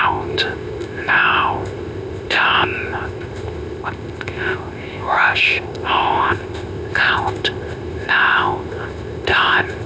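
A voice whispering the switchwords 'rush, on, count, now, done' in a slow repeated chant, about one word a second, over a steady low hum.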